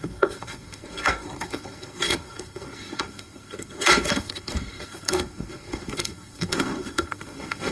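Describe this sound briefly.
Plastic parts of an Electrolux 502 upright vacuum cleaner clicking and knocking as the motor cover and hose are pressed back into its body: irregular sharp taps.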